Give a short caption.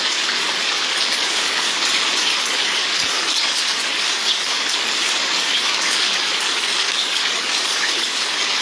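Light rain falling steadily on a wet street: an even hiss of many drops, with a few single drop ticks standing out now and then.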